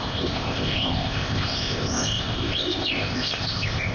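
Small birds chirping and calling around the pond in many short rising and falling notes, over a low steady outdoor rumble.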